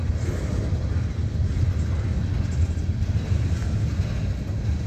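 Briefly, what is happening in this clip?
Freight cars of a Norfolk Southern mixed freight train, tank cars and covered hoppers, rolling past. A steady rumble of steel wheels on rail.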